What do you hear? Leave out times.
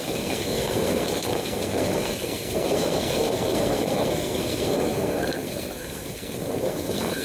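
Mountain bike rolling down a forest trail deep in dry leaves: tyres rustling and crunching through the leaf litter.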